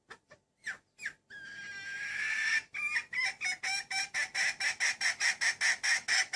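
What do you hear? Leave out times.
Red junglefowl hen's clucking call in two long bouts. Each bout opens with a few separate clucks.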